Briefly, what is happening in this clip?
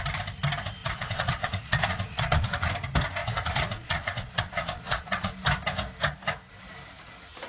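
Bristol Hercules two-row sleeve-valve radial aero engine on a test stand.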